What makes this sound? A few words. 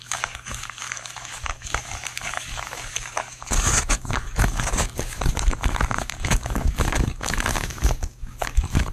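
Rubik's cube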